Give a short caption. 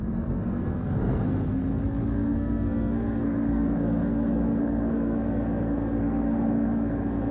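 Paramotor engine in flight, with wind noise on the microphone.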